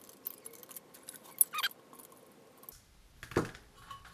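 Small metal clicks and scrapes of a screwdriver working the screws on a stamp vending machine's metal front, with a sharp click and a short squeak near the middle. A louder knock comes about three and a half seconds in as the parts are handled.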